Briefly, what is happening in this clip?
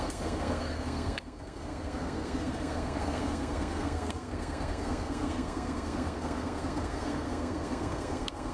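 Freight train wagons rolling past.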